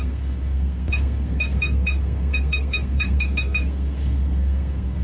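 Telephone keypad beeping as a number is dialed: about a dozen short, same-pitched beeps, one near the start and then quick runs over the next three seconds, over a steady low hum.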